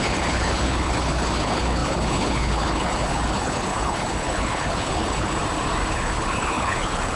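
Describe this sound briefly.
Open-air ambience: a steady rush of wind in tree leaves.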